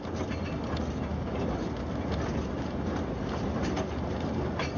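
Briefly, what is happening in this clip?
Narrow-gauge train heard from aboard a coach: steady running noise with a few rail clicks.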